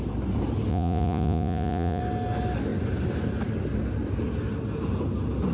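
Double-stack intermodal freight cars rolling past, a steady rumble of steel wheels on the rails. About half a second in, a thin steady whine rises above the rumble for about two seconds.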